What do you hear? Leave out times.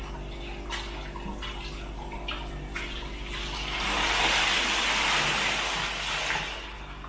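Hot spring water pouring from a spout into a ceramic tub, with small trickling ticks.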